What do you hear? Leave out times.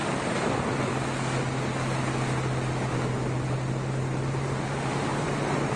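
Outboard motor of a small inflatable boat running under way.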